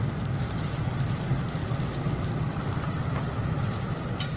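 Food sizzling on a hot steel teppanyaki griddle, a steady hiss over a continuous low rumble, with one light metal clink of the spatula about four seconds in.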